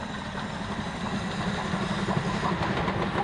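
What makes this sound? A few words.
steam train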